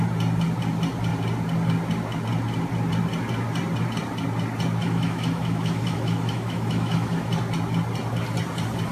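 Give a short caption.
Home-built magnet engine running, driven by a small electric motor, with its flywheels and crankshafts spinning: a steady low hum with fast, even ticking.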